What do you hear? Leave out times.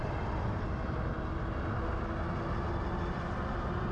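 Riding an electric bike at speed on pavement: steady wind and tyre rumble on the action camera's microphone.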